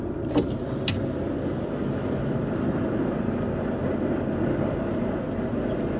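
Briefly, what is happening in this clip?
Semi-truck diesel engine running steadily, heard inside the cab as the tractor-trailer reverses slowly.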